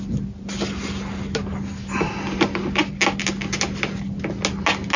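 Stiff plastic parts of a Godzilla figure rubbing, scraping and clicking as the tail piece is forced against a tight body socket that will not take it. The clicks and scrapes come thicker from about halfway, loudest about four and a half seconds in.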